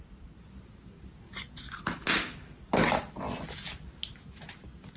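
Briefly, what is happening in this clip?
Kinder Surprise chocolate eggs being unwrapped and opened by hand: the foil wrapper crinkling and tearing in short bursts, with several sharp clicks and snaps.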